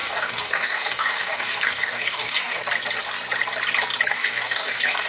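Aquarium filter outflow pouring steadily into a turtle tank, with splashing as the turtle feeds at the water's surface and a low steady hum underneath.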